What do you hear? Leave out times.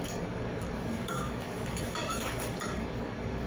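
A fork clicking against a ceramic plate a few times while eating.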